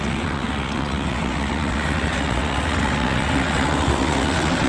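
A vehicle's engine running steadily, with a low, even rumble.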